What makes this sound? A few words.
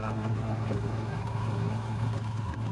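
lawn mower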